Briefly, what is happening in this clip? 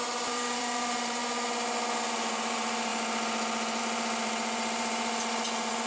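Hwacheon VT-450 vertical turning center's live milling tool slotting a carbon-steel workpiece at 900 rpm: a steady, loud, pitched machining hum and whine over a hiss.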